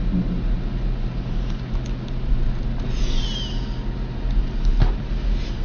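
Small sharp plastic clicks and a brief squeaky scrape as a plastic action figure's parts are handled and fitted together, over a steady low hum.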